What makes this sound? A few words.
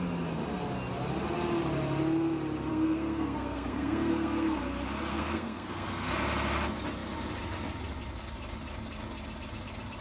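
diesel engine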